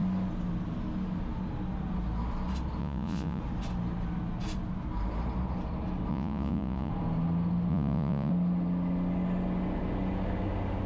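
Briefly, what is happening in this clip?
Straight-piped Caterpillar diesel in a 1962 Peterbilt truck running on the road.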